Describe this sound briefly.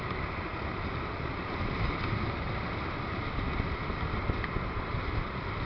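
Steady riding noise of a motorcycle heard through an action camera's waterproof case: wind and road rumble with the engine underneath.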